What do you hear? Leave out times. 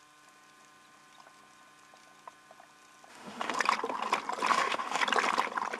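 Scuba diver exhaling through the regulator.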